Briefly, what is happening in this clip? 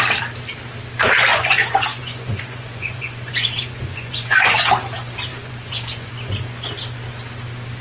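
Mallard ducklings peeping, many short high calls over and over, with a steady low hum underneath.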